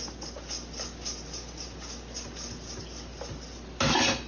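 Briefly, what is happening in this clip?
A metal colander of rinsed broccoli knocking and clattering in a stainless steel sink as it is handled and the broccoli is patted dry with paper towel.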